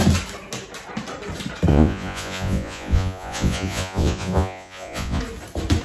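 A dog moving about on a hard laminate floor, its nails clicking quietly and irregularly, with a few soft knocks.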